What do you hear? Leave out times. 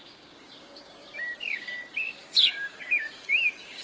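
Birds chirping: clusters of short, sharp chirps that glide up and down in pitch.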